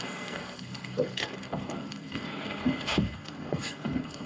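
Water lapping against a small fishing boat's hull, with a few sharp clicks on board, the loudest about one and a half seconds in.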